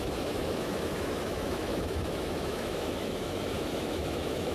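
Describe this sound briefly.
Steady rush of a fast river.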